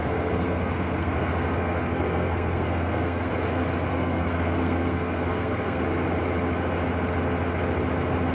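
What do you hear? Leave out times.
Marine diesel engines of a harbour tug and a container ship running as a steady low drone.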